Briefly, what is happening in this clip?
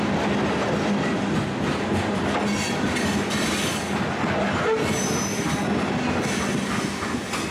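Covered hopper cars of a grain train rolling past, with wheels clacking over the rail joints and brief wheel squeals.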